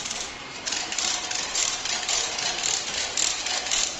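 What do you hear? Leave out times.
Hand tools clicking at work during helicopter assembly.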